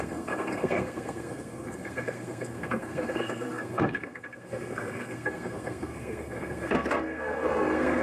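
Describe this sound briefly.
Turbocharged car engine running, heard from inside its engine bay.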